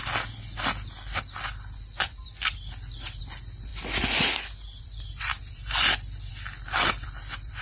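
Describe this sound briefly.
Steady high-pitched insect chorus, with irregular sharp snaps and rustles over it.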